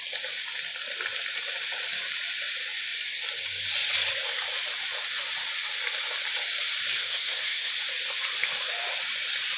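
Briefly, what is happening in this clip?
Rice-flour chekkalu deep-frying in hot oil in an iron kadai.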